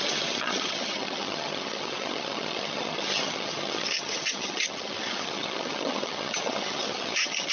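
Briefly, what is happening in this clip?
Potatoes and omelette frying in oil in a Trangia pan, with a steady sizzle. A metal utensil clinks against the pan now and then, with a few longer bouts of scraping.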